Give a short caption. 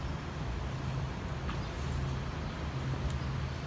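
Steady low hum and rumble of road traffic.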